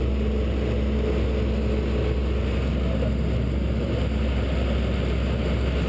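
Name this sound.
engine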